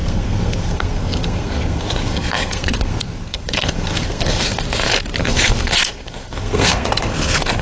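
Handling noise: irregular rustling, crinkling and clicks as the camera is moved about and things are handled, over a steady low hum.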